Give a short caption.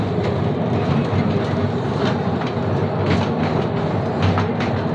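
The Khewra salt mine's small tourist train running through a rock-salt tunnel, heard from an open carriage: a steady rumble of wheels on rails with scattered clacks and rattles.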